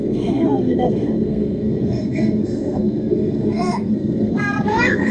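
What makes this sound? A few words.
baby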